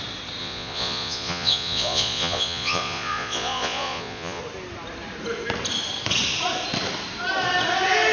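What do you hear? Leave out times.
Basketball bouncing on a gym floor during pickup play, with sharp knocks through the whole stretch.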